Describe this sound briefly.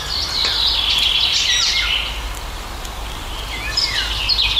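Wild songbirds singing.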